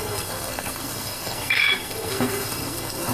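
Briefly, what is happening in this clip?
Spatula stirring prawn curry in a metal kadhai: scattered clinks and scrapes against the pan.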